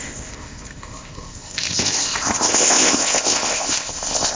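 Water splashing and sloshing in the shallows as a thrashing fish is grabbed by hand. It starts about two seconds in and keeps up as a dense run of splashes.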